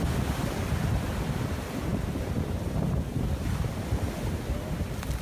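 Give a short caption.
Wind buffeting the microphone over choppy water.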